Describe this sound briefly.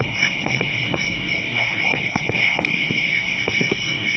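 Night insect chorus.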